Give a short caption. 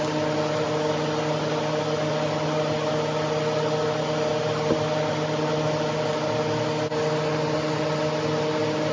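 A steady machine hum with several held tones, overlaid by a few brief clicks and rustles of paper being handled.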